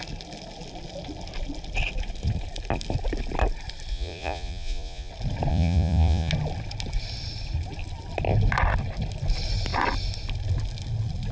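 Underwater sound on a diver's camera: low gurgling rumbles of exhaled bubbles in bursts, with scattered sharp clicks.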